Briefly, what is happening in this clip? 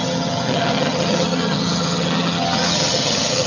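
Ford 9000 pulling tractor's diesel engine at full throttle, hauling a weight sled in a tractor pull.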